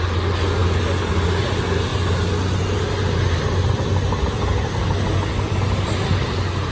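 Komatsu D31P bulldozer's diesel engine running steadily with a deep, even hum.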